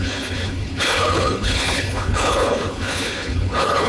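A man breathing heavily after a round of Tabata burpees, catching his breath: three deep breaths about a second and a half apart.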